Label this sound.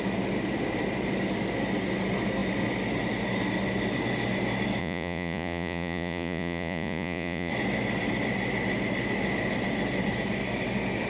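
background noise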